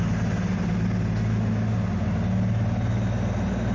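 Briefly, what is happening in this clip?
Diesel train passing close along a station platform, its engine a loud, steady low hum.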